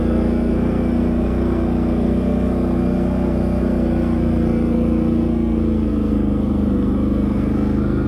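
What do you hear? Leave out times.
Can-Am Outlander XMR 850 ATV's V-twin engine running as it rides at a steady pace.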